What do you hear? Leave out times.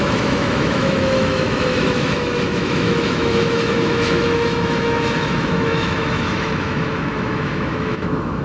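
Boeing 777-300ER's GE90 turbofan engines on final approach.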